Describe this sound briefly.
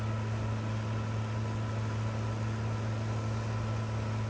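Tractor engine running at a steady speed, powering a peanut thresher that is threshing peanut vines, with a steady higher whine over the low engine hum.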